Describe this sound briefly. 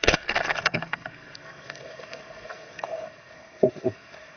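Rubber-band speargun fired underwater.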